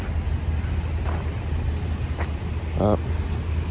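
Steady low rumble of street traffic, with a man's short "uh" about three seconds in.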